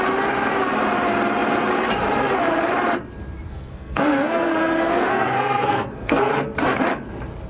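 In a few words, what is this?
mechanical squeal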